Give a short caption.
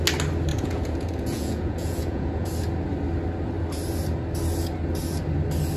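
Aerosol spray can of VHT Flameproof very-high-temperature paint hissing in many short bursts as it is sprayed onto a cast-iron exhaust manifold.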